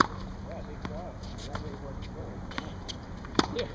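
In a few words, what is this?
tennis racket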